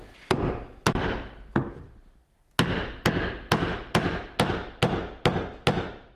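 Hammer blows tapping a new plywood transom down into an aluminum boat hull: about a dozen sharp strikes, each with a short ringing tail. The first four are spaced out, then after a short pause come eight quicker blows at about two a second.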